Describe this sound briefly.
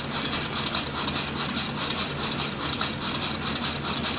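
Restored Stuart model beam engine running smoothly on compressed air, giving a fast, even exhaust beat at both ends of the stroke.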